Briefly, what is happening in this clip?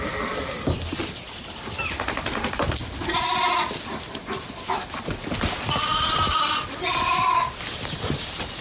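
Lambs bleating.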